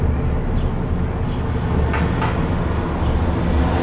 Northwest Berkeley, Berkeley, CA, USA - WLD 2012
delayed contribution to the World Listening Day 2012 - street noise, radio, birds, too much coffee guitar, train - recorded on Wednesday 07/18/2012
18 July